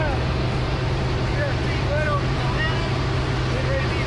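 Steady drone of a small single-engine propeller plane heard from inside its cabin, with wind rushing through; voices rise and fall over it.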